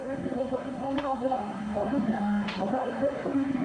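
Pit-stop work on an endurance racing motorcycle: two sharp metallic clinks from the crew's tools, about a second in and again near three seconds in, over a steady background of voices.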